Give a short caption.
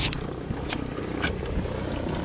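A floatplane's propeller engine droning steadily over wind buffeting the microphone, with a few sharp clicks and knocks.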